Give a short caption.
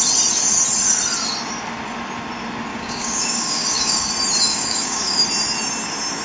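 N700A-series Shinkansen train braking into a station, its brakes squealing with a steady high-pitched note over the rolling rumble.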